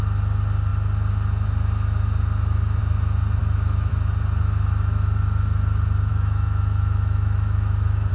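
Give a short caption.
Garden tractor engine running steadily while powering a backhoe attachment.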